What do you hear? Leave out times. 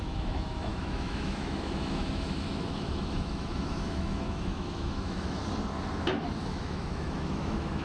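Heavy diesel engine of a loaded dump truck running steadily as it drives slowly past, with a deep rumble.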